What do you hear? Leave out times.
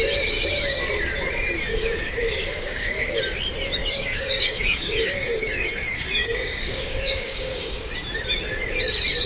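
Woodland birds singing.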